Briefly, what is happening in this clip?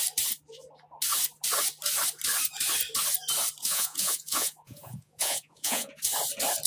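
Gravity-feed paint spray gun spraying grey paint onto cast metal grinder parts.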